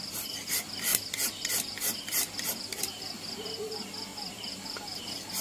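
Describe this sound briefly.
A steady high chirping of insects.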